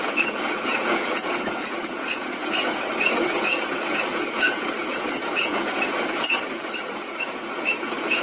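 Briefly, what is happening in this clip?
Peugeot Frères hand-cranked coffee mill grinding coffee beans: a steady gritty crunching of beans being crushed in the burrs.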